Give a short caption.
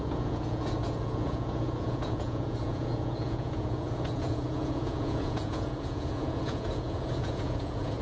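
Small ride-on park train running along its track, heard from aboard: a steady rumble and rattle with a clickety-clack of wheels over rail joints.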